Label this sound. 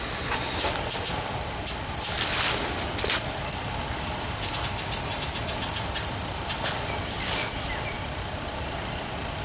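wren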